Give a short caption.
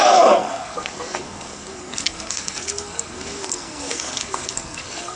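A single voice barks short commands.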